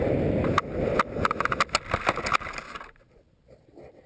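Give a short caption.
Onboard sound of a small RC plane in flight: a steady rushing noise of air and motor.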